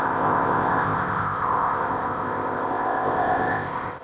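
Yamaha R15 v3 motorcycle's single-cylinder engine running through traffic, rising in pitch at about three seconds as the bike accelerates. The sound drops out briefly just after four seconds.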